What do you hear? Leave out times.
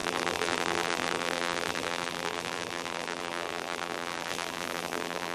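Steady rushing noise of moving air from an electric standing fan running in the room, even throughout with no separate sounds standing out.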